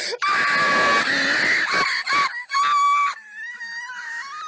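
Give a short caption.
A person's shrill, screaming laughter in repeated bursts with wheezy gasps, the pitch swooping up and down.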